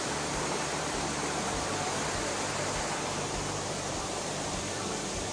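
Steady rush of fast-flowing stream water cascading over rocks.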